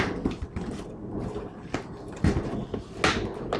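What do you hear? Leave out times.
A cardboard shipping box being cut open and its flaps handled.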